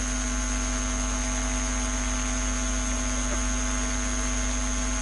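Steady electrical mains hum with an even hiss and a few thin steady tones, unchanging throughout.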